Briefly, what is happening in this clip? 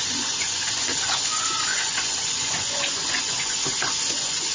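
Tap water running steadily into a sink, with a few faint knocks.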